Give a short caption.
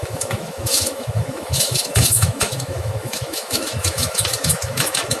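Scattered taps, clinks and rustles of hands seasoning and mixing cubed celeriac and carrots in a stainless steel pot.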